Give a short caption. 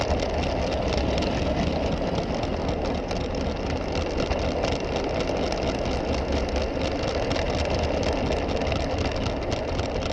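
Garden-scale model train rolling along its track, heard from a camera riding on one of its open wagons: a steady, close rattle of wheels on the rails.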